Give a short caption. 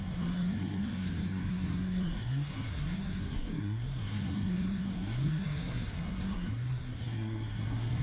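2018 Sea-Doo RXT-X 300 personal watercraft's supercharged three-cylinder Rotax engine, fitted with a Riva Racing free-flow exhaust, running at speed on the ocean.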